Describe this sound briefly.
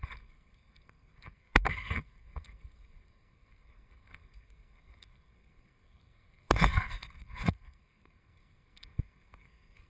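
Irregular bursts of close rustling and scraping as a climber's action camera rubs and knocks against rock, clothing and gear, with quieter gaps between.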